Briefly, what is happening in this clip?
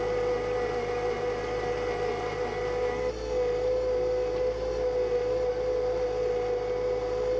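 John Deere 2025r compact tractor's three-cylinder diesel engine running steadily under the load of a rock rake dragging through dirt, with a steady high whine over the engine note.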